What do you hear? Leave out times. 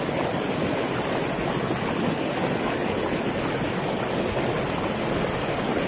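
River water rushing and splashing over boulders in small cascades, a steady, even rush.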